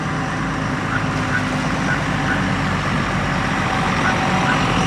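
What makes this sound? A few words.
vehicle engine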